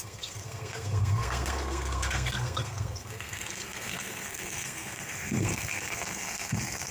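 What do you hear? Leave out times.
Banana fritters deep-frying in hot oil in a wok.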